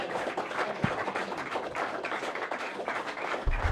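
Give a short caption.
Audience applauding steadily with many hands clapping.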